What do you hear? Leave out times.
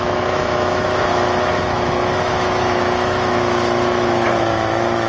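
Detroit Diesel 4-71 two-stroke engine of a Bucyrus-Erie 20-H excavator running steadily under working load while the machine digs and swings.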